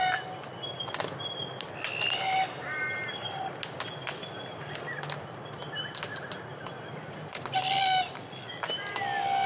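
Glossy black cockatoos feeding on sheoak cones: frequent sharp cracks and snaps as the cones are crunched in their bills, with short soft calls now and then and a busier run of calls about seven and a half seconds in.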